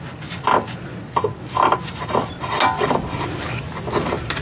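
Metal tie rod on a Toyota Prius being handled and turned by hand: about six short clunks and taps, the two loudest with a brief metallic ring, over light rubbing.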